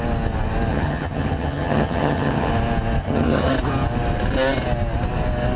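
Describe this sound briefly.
Yamaha YZ125's single-cylinder two-stroke engine under way on a dirt trail, its pitch rising and falling as the throttle opens and closes.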